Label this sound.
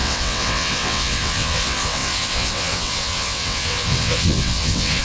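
steam locomotive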